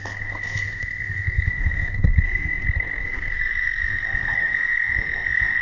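A steady, high-pitched trilling call chorus of small animals, with a higher overtone joining about three and a half seconds in. Under it run irregular low knocks and rumbles, loudest about two seconds in.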